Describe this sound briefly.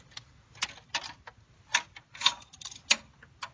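Hand ratchet clicking and metal tools clinking in irregular bursts as the thermostat housing bolts are run in, over a steady low hum.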